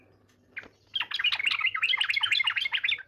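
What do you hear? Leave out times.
Yellow-vented bulbul calling loudly.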